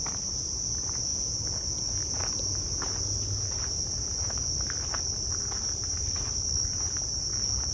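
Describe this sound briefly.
Steady high-pitched insect chorus, a continuous shrill trilling, with the irregular footsteps of someone walking along a nature trail.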